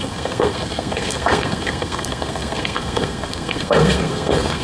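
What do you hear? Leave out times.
Sparse small clicks and wet smacks of eating: a finger scraping out the last sauce from a small plastic dipping cup, along with mouth and finger-licking sounds.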